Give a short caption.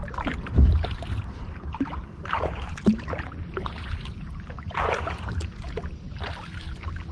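Kayak paddle strokes in calm lake water beside a Wilderness Systems Tsunami 120 kayak.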